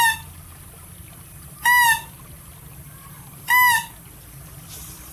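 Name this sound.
mouse deer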